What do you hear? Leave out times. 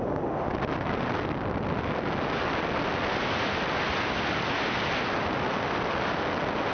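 Wind rushing over the camera microphone during a tandem parachute descent under an open canopy: a loud, steady rush whose hiss swells and eases several times.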